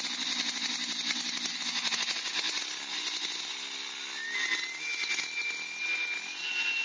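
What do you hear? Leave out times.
Husqvarna 371K cut-off saw's two-stroke engine running.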